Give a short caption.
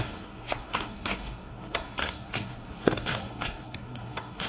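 A deck of tarot cards being shuffled by hand.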